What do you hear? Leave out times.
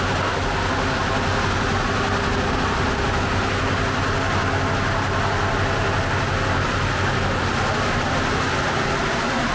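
A steady, unbroken mechanical drone: a low hum under a constant hiss.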